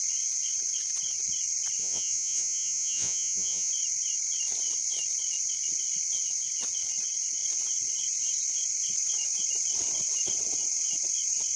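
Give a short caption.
Chorus of night insects such as crickets.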